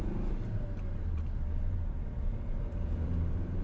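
Cabin noise of a Hyundai Creta's four-cylinder diesel engine and its tyres on the road at highway speed: a steady low drone.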